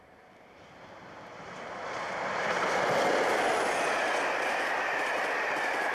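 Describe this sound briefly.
British Rail Class 47 diesel locomotive hauling passenger coaches past at speed.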